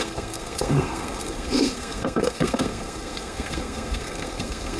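Pepper mill being ground over a frying pan: a few scattered clicks, then a quick cluster of louder clicks and knocks a little past two seconds in.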